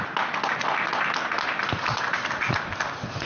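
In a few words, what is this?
applause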